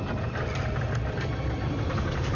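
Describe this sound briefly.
A boat's motor running with a steady low rumble, with a few light clicks over it.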